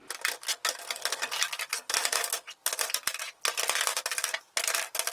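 Glass and plastic make-up bottles and jars clinking and clattering as they are set back one after another into a clear acrylic storage box, a quick run of small knocks and clicks.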